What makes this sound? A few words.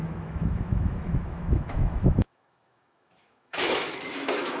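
equipment handling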